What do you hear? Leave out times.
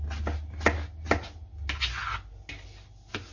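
Kitchen knife slicing mushrooms on a plastic cutting board.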